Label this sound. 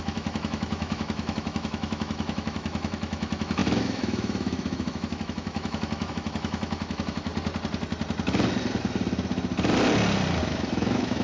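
motorcycle engine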